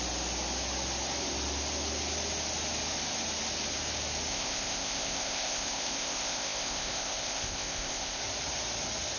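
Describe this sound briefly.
Network Rail railhead treatment train passing slowly, a steady low rumble of diesel locomotive and wagons.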